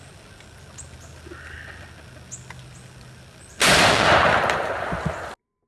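A single rifle shot from an 1886 Winchester lever-action in .50-110 WCF, about three and a half seconds in, its report rolling on for under two seconds before cutting off suddenly. Before it, quiet outdoor background with a few faint bird chirps.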